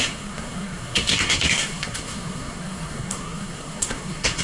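Computer keyboard typing in short runs of keystrokes, a dense run about a second in and a few single taps near the end, over a faint steady hum.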